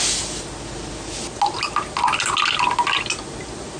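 Milk poured from a carton into a glass measuring cup: a quick run of liquid glugs and plops for under two seconds, starting about one and a half seconds in. A brief soft hiss of flour poured into a glass cup comes at the start.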